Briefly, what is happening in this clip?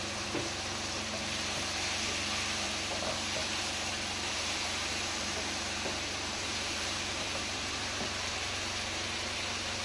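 Chicken and vegetables sizzling as they fry in a frying pan.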